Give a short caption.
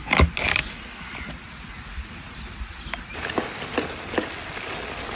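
A knife chopping a salmon into steaks on a wooden chopping block.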